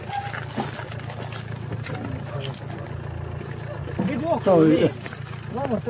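Voices of people unloading packages from a car boot, with scattered knocks and rattles of boxes and bags being handled over a steady low hum; a voice is loudest a little after three and a half seconds in.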